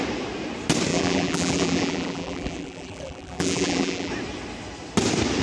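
Aerial firework shells bursting overhead: five sharp bangs, one at the start, two close together around one to one and a half seconds in, one about three and a half seconds in and one near the end. Each is followed by a long echo that slowly dies away.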